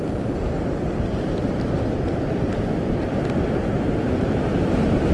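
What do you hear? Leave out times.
Ocean surf washing and breaking in a steady rush, with wind buffeting the microphone.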